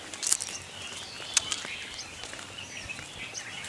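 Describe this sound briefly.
Many small birds chirping and calling over a steady outdoor background.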